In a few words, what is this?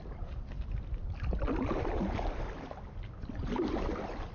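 kayak paddle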